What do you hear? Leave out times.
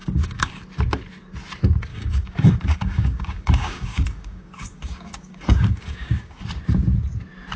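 Black plastic shroud being worked by hand into place over the flywheel of a chainsaw powerhead, making irregular small plastic clicks, taps and scrapes.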